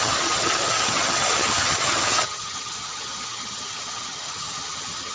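Steady outdoor hiss with no distinct events; it drops abruptly to a quieter level about two seconds in.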